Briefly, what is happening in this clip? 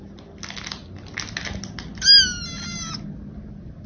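Young tuxedo kitten meowing over and over.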